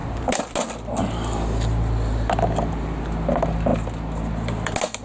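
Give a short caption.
Air fryer's plastic housing cracking and snapping as it is cut and broken apart with side cutters: a handful of sharp cracks.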